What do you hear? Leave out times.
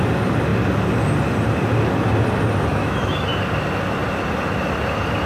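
Drilling rig floor machinery running steadily with a dense, loud rumble while drill pipe is run into the hole.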